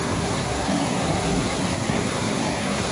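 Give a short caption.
Swollen mountain creek in flood, muddy brown water rushing over and around boulders in a loud, steady rush.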